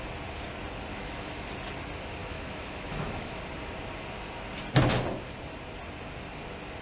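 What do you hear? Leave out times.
Knocks and scrapes from handling a plastic drum of teat dip, in three short bursts.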